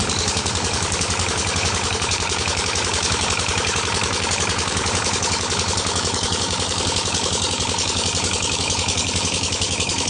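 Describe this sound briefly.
Petter single-cylinder diesel engine running steadily with a rapid, even beat as it drives a tube-well pump, with water gushing from the outlet pipe into a concrete tank and channel.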